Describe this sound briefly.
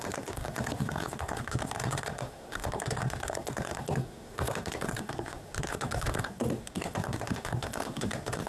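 Continuous typing on a Topre Realforce R3 45 g silent electrostatic capacitive keyboard: a dense stream of keystrokes with a few short pauses.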